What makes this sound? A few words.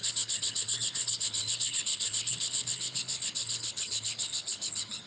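bird chick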